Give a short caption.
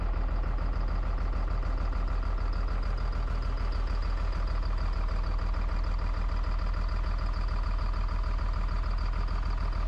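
Caterpillar C7 diesel engine idling steadily, heard close up in its engine bay, with a steady high whine over the engine note. It is running on a freshly installed replacement turbocharger.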